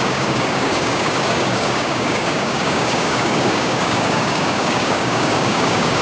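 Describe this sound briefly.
Heavy hailstorm with torrential rain: hailstones and rain pelting the pavement in a dense, steady hiss of countless impacts.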